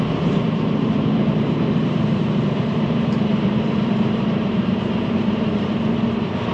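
DAF XD 450 truck's six-cylinder diesel engine and road noise heard from inside the cab while driving at town speed: a steady low drone that eases off near the end.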